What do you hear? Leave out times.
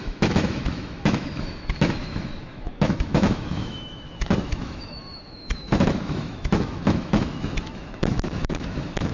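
Aerial fireworks display: shells bursting overhead in quick, irregular bangs.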